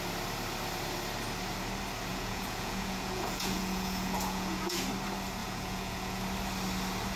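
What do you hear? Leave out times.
Bull backhoe loader's diesel engine running steadily under load while it digs, with a few sharp knocks scattered through.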